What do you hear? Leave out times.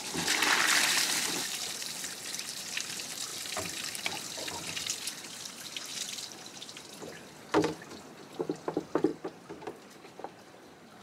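Water pouring and trickling.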